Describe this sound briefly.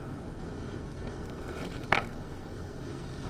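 Knife and fork cutting through a chicken burger.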